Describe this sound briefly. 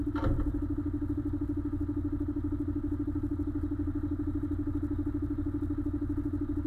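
Diesel engine of a container-truck prime mover idling steadily, heard close from the back of the cab.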